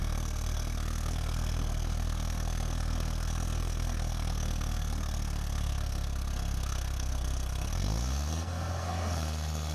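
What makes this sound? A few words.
tractor engine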